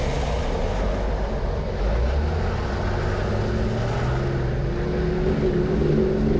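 A snorkelled 4WD's engine running steadily under load as the vehicle fords a deep, fast river, with water rushing and splashing against the body and windscreen.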